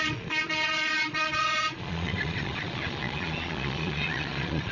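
A vehicle horn honks in several short blasts over about two seconds. Then comes the steady rumble of a vehicle driving along the road.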